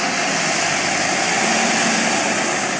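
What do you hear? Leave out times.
Diesel engine of an ABEL backhoe loader running steadily under load as the front bucket works a pile of earth.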